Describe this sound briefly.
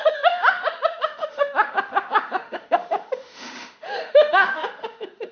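A person laughing hard in quick repeated bursts.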